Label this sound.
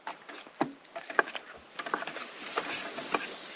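spoon stirring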